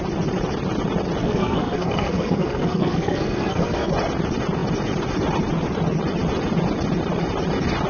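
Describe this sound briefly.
Boat engine running at a steady, unchanging speed, a loud even drone with no break.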